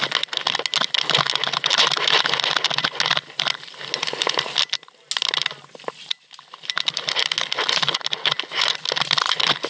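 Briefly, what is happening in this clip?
Irregular crackling and crunching from a body-worn action camera as the wearer moves: footsteps on dry grass and dirt and gear rubbing against the camera.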